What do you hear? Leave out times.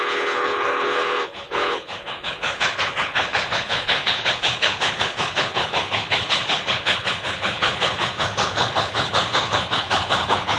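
Cumbres & Toltec K-36 No. 489, a narrow gauge 2-8-2 steam locomotive, working hard with a quick, even exhaust beat.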